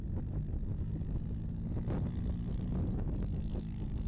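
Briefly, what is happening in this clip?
Off-road vehicle engine running, mixed with loud, low wind buffeting on the microphone.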